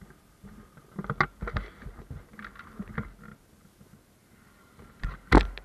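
Irregular knocks, taps and rubbing thumps from the camera or its housing being handled, in two groups, with the loudest sharp knock near the end.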